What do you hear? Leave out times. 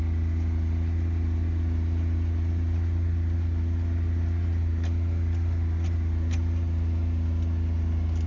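Polaris Ranger Diesel's Kohler 1028 cc three-cylinder diesel engine running steadily as the UTV drives, heard from inside the cab.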